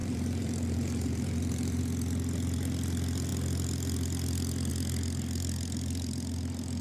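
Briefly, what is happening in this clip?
Packard Merlin V-12 engines of P-51 Mustang fighters running at taxi idle, propellers turning, as the aircraft taxi past one after another. The engine note is steady and low.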